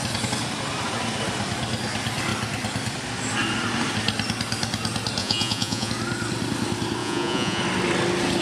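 Motorcycle and scooter engines running as they ride past close by, over steady road traffic.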